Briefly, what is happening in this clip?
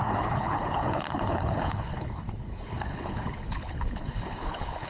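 Wind rumbling on the microphone of a camera mounted on a plastic fishing kayak at the water's edge, with water lapping and occasional sharp knocks and clicks as the kayak is handled and boarded.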